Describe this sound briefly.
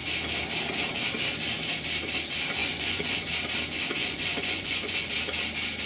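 Vintage workshop-type single-cylinder horizontal steam engine running sweetly on live steam, its exhaust giving a steady, fast, rhythmic chuffing hiss.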